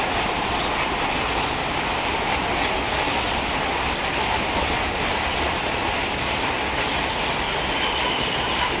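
Water from a tall fountain jet in the middle of a lake falling back onto the water surface: a steady, even rushing noise.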